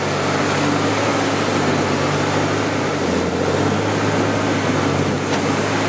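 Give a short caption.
Badger shear shredder running under load, its shafts grinding and crunching through palm tree material, over a steady low drone from the machine's drive. The grinding swells and eases a few times as the load in the hopper shifts.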